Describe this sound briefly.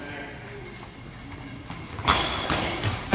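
Goalball, a hard rubber ball with bells inside, thrown along a wooden gym floor.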